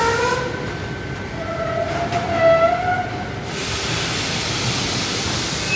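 Factory machinery running on a melamine board laminating line: a steady rumble and hiss with squealing tones that come and go, loudest a little before the middle. A short high squeak sounds near the end.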